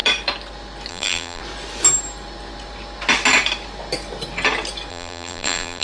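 Spoons and forks clinking and scraping against ceramic plates and bowls while people eat, in scattered irregular clinks, one with a brief high ring about one and a half seconds in.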